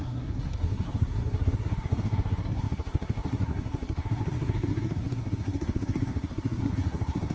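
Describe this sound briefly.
Royal Enfield Himalayan's single-cylinder engine running steadily, with a fast, even pulse of exhaust beats.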